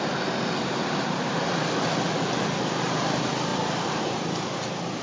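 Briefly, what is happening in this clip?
Road traffic.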